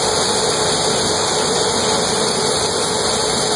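Steady rushing hiss of a glassblower's hand torch flame, over a glass lathe turning the workpiece, with a faint steady hum underneath.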